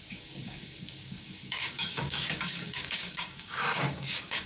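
Metal tongs stirring and scraping diced onions in a stainless steel pan, with quick irregular clinks and scrapes starting about one and a half seconds in, over a faint sizzle of the onions frying.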